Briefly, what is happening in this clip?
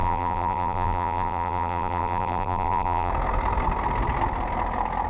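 Cold start of a bullnose Ford pickup's 6.9 L IDI V8 diesel.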